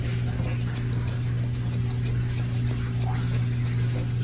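Electric box fan running with a steady low hum.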